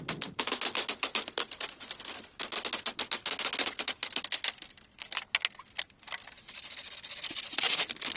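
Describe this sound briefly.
Dry split-bamboo slats clattering and clicking against one another in rapid bursts as they are laid and woven into a bamboo mat floor.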